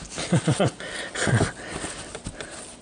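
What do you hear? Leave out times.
Handling noise from trading cards and cotton-gloved hands close to the microphone: a few short scuffs and taps.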